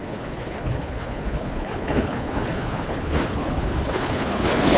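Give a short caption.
Ocean waves breaking close to shore.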